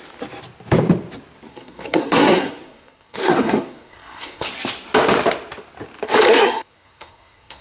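Hard plastic clunks and rattles of a Stihl Farm Boss chainsaw and its plastic carry case being handled on a concrete floor: five loud knocks and clatters about a second apart, then a few light ticks near the end.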